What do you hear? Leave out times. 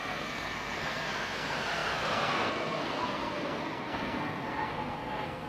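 Military aircraft passing low overhead.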